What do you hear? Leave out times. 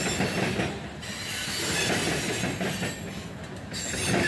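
Union Pacific manifest freight train rolling past: steel wheels clattering over the rail joints.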